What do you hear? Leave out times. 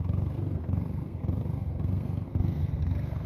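Small riverboat's motor running steadily at cruising speed, a constant low drone with no change in pitch.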